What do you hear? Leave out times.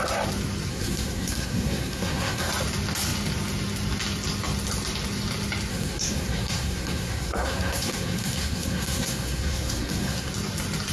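Food sizzling steadily in a hot frying pan.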